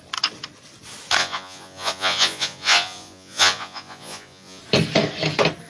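Plastic toy gun's mechanism worked by hand: a run of sharp, irregular clicks and clacks, then a short cluster of rattling handling noise about four and a half seconds in.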